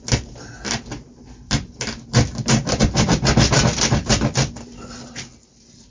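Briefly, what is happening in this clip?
Tarp and stick covering of a hut roof crackling and clicking as hands grip and pull at it.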